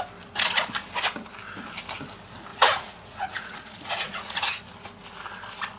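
Plastic cling film crinkling and squeaking in irregular bursts as it is pressed and smoothed down around the rim of a stainless steel bowl.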